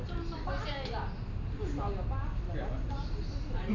Taipei Botanical Garden, Taiwan - Chat
a group of people are sharing the history （Aboriginal history）of recording locations, Sony PCM D50 + Soundman OKM II
中正區 (Zhongzheng), 台北市 (Taipei City), 中華民國